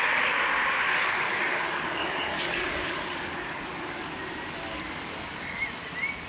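Tesla Roadster electric sports car passing at speed with no engine note, only a hiss of tyres on damp tarmac that fades as it drives away. Two short chirps come near the end, then the sound drops away abruptly.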